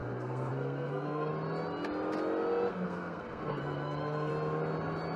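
Car engine accelerating, its pitch rising as it pulls past a van, falling once at a gear change about three seconds in and then rising again. It cuts off suddenly near the end.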